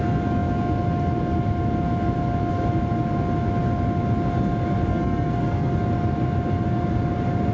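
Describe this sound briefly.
Boeing 747-400 cabin noise while climbing out after takeoff: a steady deep rush of airflow and engine noise with several steady whining tones on top.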